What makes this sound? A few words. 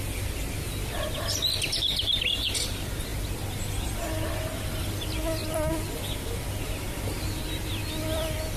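bird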